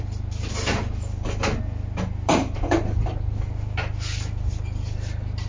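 A few scattered knocks and short rustling noises over a steady low hum, the sharpest knock a little under halfway through.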